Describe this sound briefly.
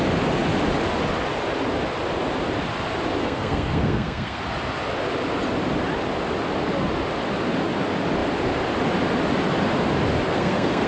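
Glacial meltwater torrent rushing over boulders close by, a loud steady rush of white water.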